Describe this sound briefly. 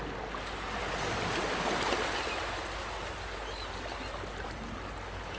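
Small waves washing onto a shore.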